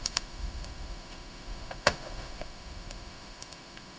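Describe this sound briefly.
Hand-cranked wax sprue extruder being worked.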